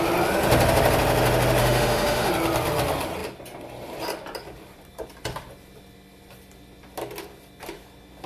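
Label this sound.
sewing machine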